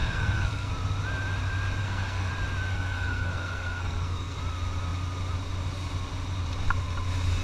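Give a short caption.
Suzuki GSX650F's inline-four engine running at road speed under way, with wind noise.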